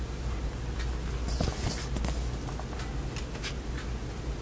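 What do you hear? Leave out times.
Hands handling a plastic CD case and disc.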